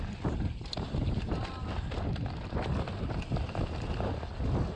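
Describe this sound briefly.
Wind rushing over the camera microphone as a mountain bike rides a dirt trail at speed, with a constant low rumble from the tyres and frequent knocks and rattles from the bike bouncing over the ground.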